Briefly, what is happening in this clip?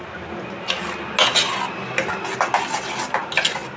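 A utensil stirring thick moong dal batter in a bowl, with irregular clinks and knocks against the bowl's side.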